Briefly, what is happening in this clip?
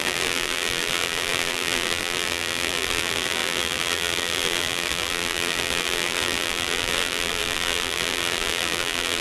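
Go-kart's small engine running steadily at speed, picked up by an on-board camera so loud that it is heavily distorted into an unbroken wall of noise.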